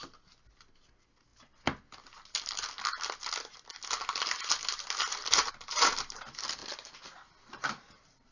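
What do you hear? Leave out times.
Foil wrapper of a baseball card pack torn open and crinkled by hand.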